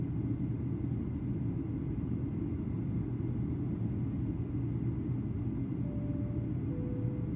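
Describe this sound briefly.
Steady low rumble inside the cabin of a Boeing 737-800 in flight, from its engines and the airflow.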